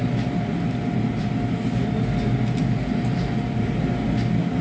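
Steady low hum and hiss of room background noise with a faint constant tone running through it.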